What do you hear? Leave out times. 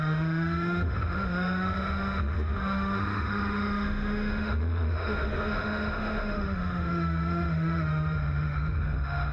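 ROK 125cc single-cylinder two-stroke kart engine at racing speed, its note climbing steadily as the kart accelerates down each straight and falling away as it slows for each corner, several times over, with a rush of wind beneath it.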